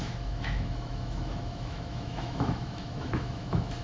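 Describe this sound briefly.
Kittens at play: scattered light thumps and knocks as they jump about and wrestle on and around a carpeted cat tree, over a steady low hum.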